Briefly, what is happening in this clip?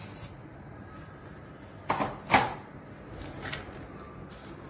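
A spatula stirring thick paneer curry in a steel kadhai: soft scrapes and knocks against the pan.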